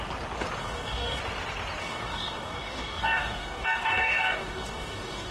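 A vehicle horn honks twice a little past the middle, first a short toot and then a longer one, over a steady outdoor background hiss. A faint click comes near the end.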